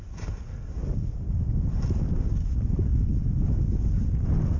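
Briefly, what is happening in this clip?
Wind buffeting a GoPro's microphone as a skier descends through powder, with the hiss of skis turning in soft snow several times.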